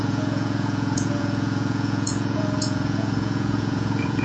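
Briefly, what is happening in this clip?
A steady low hum runs throughout, with about eight faint, short computer mouse clicks scattered through it as on-screen text boxes are selected and dragged.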